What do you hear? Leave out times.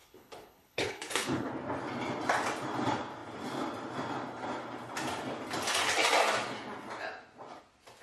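A couple of knocks.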